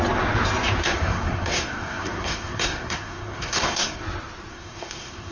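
Hands pressing and folding soft bread dough on a wooden worktop: soft handling sounds with scattered light taps and clicks, the sharpest a pair about three and a half seconds in.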